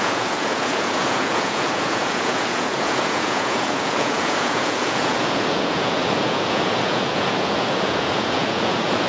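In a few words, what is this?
river rapids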